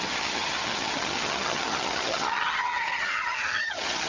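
Surf washing in along the shoreline, with a person's high-pitched shriek lasting about a second and a half just past the middle.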